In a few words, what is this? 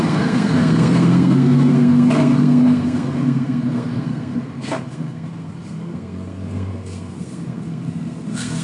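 vehicle engine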